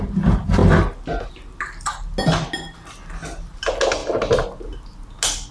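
Kitchen utensils and bowls clinking and knocking at irregular intervals as cookie mixture is worked at the counter, with a brief ringing clink about two and a half seconds in and a sharp click shortly before the end.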